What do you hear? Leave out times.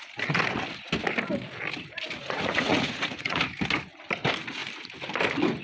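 Tarkwa flat stone slabs clattering and clinking against one another as they are picked off a stacked load in a truck bed and dropped onto the pile, a dense run of sharp stone-on-stone knocks.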